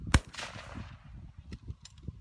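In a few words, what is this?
shotgun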